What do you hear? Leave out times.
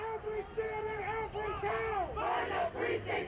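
A marching crowd of protesters chanting and shouting slogans together, many voices in repeated rhythmic phrases.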